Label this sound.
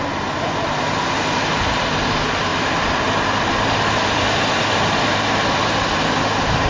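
truck engine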